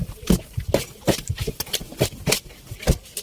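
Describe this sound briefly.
Hands working soft, sticky semolina bread dough.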